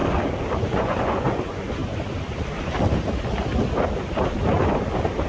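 Hurricane Ian's storm wind gusting hard against the microphone, over a steady rush of rain.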